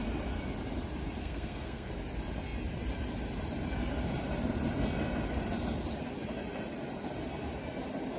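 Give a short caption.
Freight train cars, gondolas and boxcars, rolling past at speed: a steady rumble of steel wheels on the rails.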